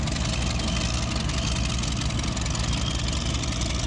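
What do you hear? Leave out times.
Antique farm tractor engine running steadily at a constant speed, with no change in pitch.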